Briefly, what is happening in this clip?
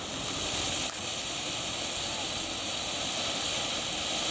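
A 200-gram cone fountain firework burning.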